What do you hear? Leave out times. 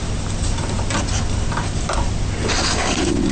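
Small irregular clicks and ticks of a hex tool and bike parts as a bolt on the handlebar brake-lever clamp is tightened.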